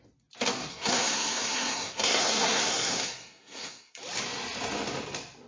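Power impact wrench on a long 19 mm socket, hammering to loosen a rear suspension-arm bolt. It runs in two goes: about three seconds, then a short pause and about another second and a half.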